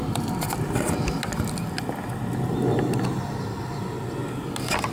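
Scattered sharp clicks and knocks from handling and footsteps as a nest box is reached and opened, over a steady low background rumble.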